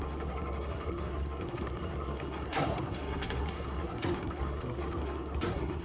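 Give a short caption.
Dump trailer's hydraulic pump whining steadily as the bed tilts under a load of hardwood logs.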